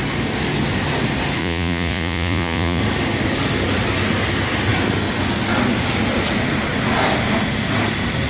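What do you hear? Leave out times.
Steady car-wash background: an even rushing hiss with a low motor hum beneath it.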